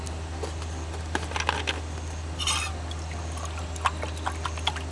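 Water poured from a plastic water bottle into a small cooking pot on a camping stove, with light clicks and handling of the bottle, to heat water for tea.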